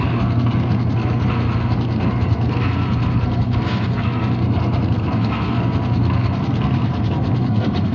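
A steady mechanical running sound: rapid, even clicking over a low hum, starting abruptly just after the start.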